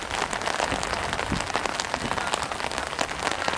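Rain falling steadily, a dense patter of many small drop ticks.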